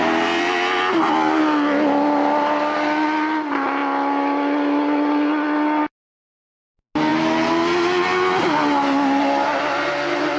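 Single-seater hillclimb race car's engine at high revs, accelerating hard with quick upshifts where the pitch drops, heard in two passes that each cut off suddenly.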